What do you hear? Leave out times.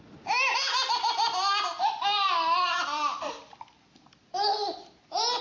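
A baby laughing in high-pitched giggles, in five runs of quick bursts with short pauses between them.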